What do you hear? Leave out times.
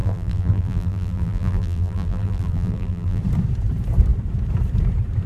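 Cabin sound of a diesel Hyundai Creta driving over a rutted dirt track: a steady low rumble of engine and tyres, with scattered light knocks and rattles as the SUV bumps along.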